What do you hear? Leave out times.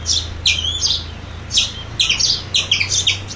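Squirrel chirping.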